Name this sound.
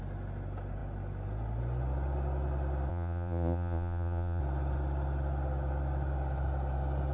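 skid steer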